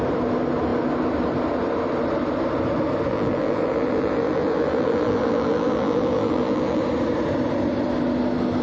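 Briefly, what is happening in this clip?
Class 91 electric locomotive humming loudly and steadily at a standstill.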